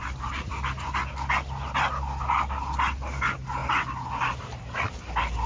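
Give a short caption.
Bully-breed dog panting rapidly and steadily.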